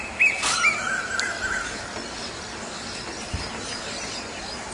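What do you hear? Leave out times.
Wild birds calling.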